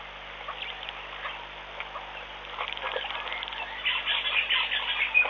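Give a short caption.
Birds calling at a waterhole.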